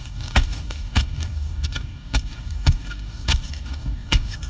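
A pointed hand tool stabbing into dry, stony soil while digging a small hole. It makes a sharp strike a little under twice a second, with loose earth and grit scraping after each.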